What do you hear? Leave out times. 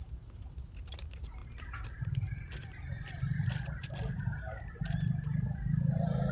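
Long-tailed macaques.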